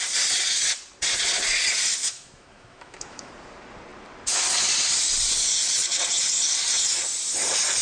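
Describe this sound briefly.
Compressed air hissing from an air compressor's blow gun as it blows sanding dust out of scroll-sawn fretwork.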